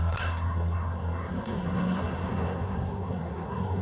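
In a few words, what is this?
metal parts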